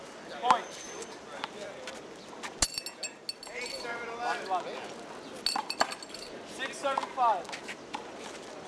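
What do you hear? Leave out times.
A handball rally: a run of sharp, irregular slaps as hands strike the small rubber ball and the ball hits the wall and court.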